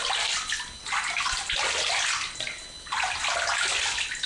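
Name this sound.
water splashing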